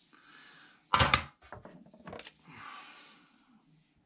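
A screwdriver working a small jet out of a lawnmower carburettor held by hand: one sharp knock about a second in, a few light clicks, and soft rustling.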